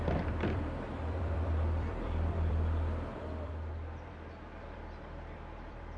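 A class 142 Pacer diesel railbus running on the line, a steady low engine drone heard from on board. Two sharp knocks come about half a second in, and the engine note drops and quietens about three and a half seconds in.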